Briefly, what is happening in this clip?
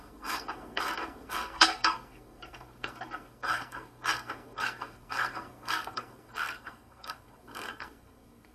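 A socket ratchet wrench turning the fuel tank's rear mounting bolt on a motorcycle, its pawl clicking in quick runs on each back-stroke.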